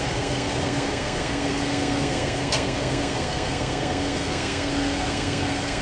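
Cooling fans of rack-mounted servers running in a server room: a loud, steady whoosh with a low hum, and one sharp click about two and a half seconds in.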